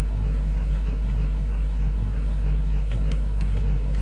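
Steady electrical mains hum: a low drone with a ladder of higher tones above it, unchanging throughout, with a few faint ticks a little after the middle.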